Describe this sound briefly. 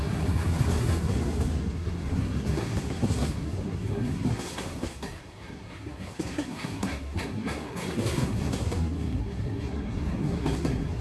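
BNSF freight train rolling past at speed, its wheels clicking over the rail joints above a steady rumble that grows louder and quieter by turns.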